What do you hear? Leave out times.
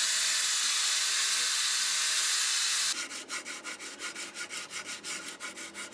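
Angle grinder with an abrasive disc grinding the steel of a truck-leaf-spring knife blade.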